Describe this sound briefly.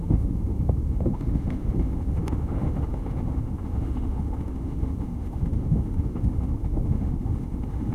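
Wind rumbling on the microphone of a camera riding along on a bicycle, with small scattered clicks.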